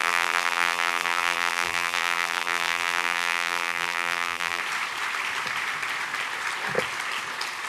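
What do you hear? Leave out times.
A large audience applauding, steady clapping that begins strongly and slowly dies down.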